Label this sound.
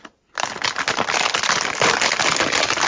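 snack bag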